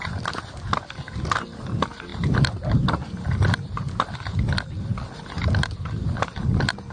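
Footsteps of a hiker walking up a steep paved lane, about one or two a second, with heavy breathing close to the microphone and scattered scuffs and clicks.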